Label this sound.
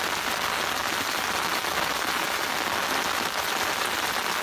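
rain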